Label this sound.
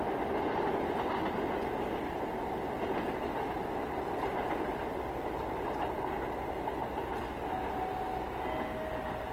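train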